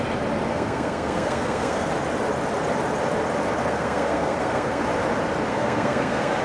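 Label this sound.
train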